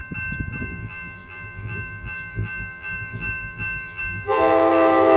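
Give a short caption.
Amtrak California cab car's Nathan K5LA five-chime horn sounding for a grade crossing: a few shorter blasts.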